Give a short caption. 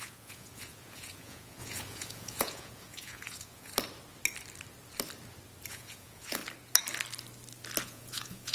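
A metal utensil stirring and mashing chunky guacamole in a glass bowl. Soft squishing is broken by scattered, irregular light clicks of the utensil against the glass.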